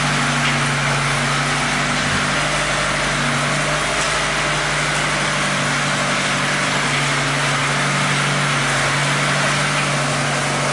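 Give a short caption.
Small tracked carrier's engine running loudly and steadily, its pitch shifting slightly now and then.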